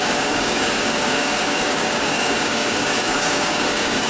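Steady whir and hiss from a running TRS-80 Model 4P computer during a reset, an even hum with faint steady tones underneath.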